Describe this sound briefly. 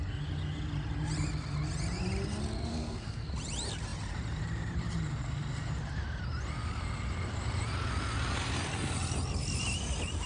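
Electric brushless RC car driving, its motor and drivetrain whine rising and falling as it speeds up and slows, with two quick high-pitched sweeps. Under it runs a steady low rumble.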